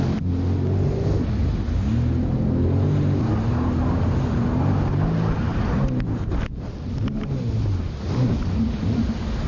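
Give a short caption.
Jet ski engine running with its pitch rising and falling as the throttle is worked, under wind on the microphone and rushing, splashing water.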